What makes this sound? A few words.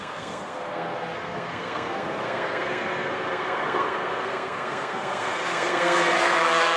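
race car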